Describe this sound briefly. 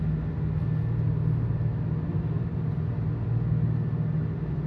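Steady low machine hum of running HVAC equipment.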